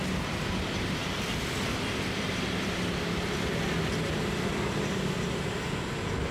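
Motorcycle engine running steadily while riding at road speed, with a constant rumble of road and wind noise on the microphone.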